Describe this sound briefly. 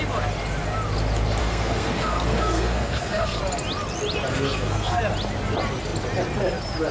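Distant voices of players calling across an open cricket field, over a steady low rumble of outdoor ambience and wind.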